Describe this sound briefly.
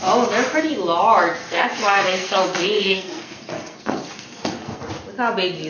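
Cardboard box being opened and a lampshade unpacked: a run of sharp knocks, thumps and rustles of packaging being handled.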